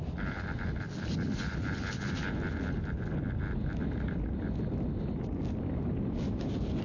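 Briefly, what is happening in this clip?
Riding a chairlift: wind buffeting the microphone as a continuous low rumble.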